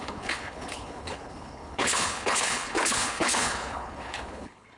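Pneumatic nail gun firing nails into wooden strapping boards: a series of sharp shots, a few lighter ones first, then louder ones coming in quick pairs. The sound cuts off suddenly near the end.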